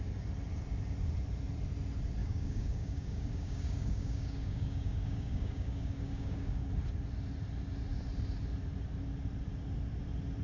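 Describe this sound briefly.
Steady low rumble of a moving train heard from inside the carriage, with a constant hum running under it.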